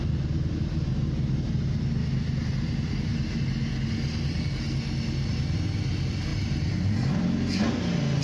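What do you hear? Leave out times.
Chrysler V8 running steadily on its first start-up.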